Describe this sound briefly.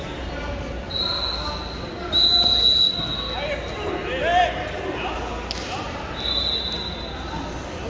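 Whistle blasts in a reverberant gym during a wrestling match: three steady high blasts.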